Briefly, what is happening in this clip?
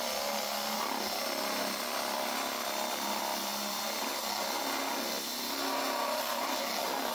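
Electric hand mixer running steadily, its beaters whipping egg whites and sugar in a stainless steel bowl while they foam up and grow toward a stiff meringue.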